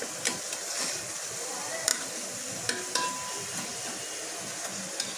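Sliced onions sizzling in hot oil in an aluminium pot, stirred with a metal spoon that clicks against the pot a few times.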